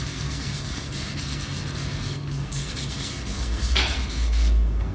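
Soft pastel stick scraping and rubbing across pastel paper in repeated short strokes, a dry scratchy hiss. A low rumble rises near the end.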